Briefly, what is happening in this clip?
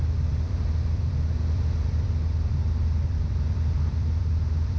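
Piper PA-28-161 Warrior II's four-cylinder Lycoming engine and propeller droning steadily in cruise, heard from inside the cabin over a constant rush of noise.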